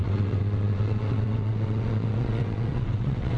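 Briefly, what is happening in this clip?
Kawasaki Z motorcycle's engine running under way.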